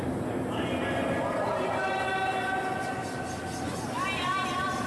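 Curling stone rumbling down the pebbled ice, with players shouting long, drawn-out sweeping calls from about a second in and again near the end.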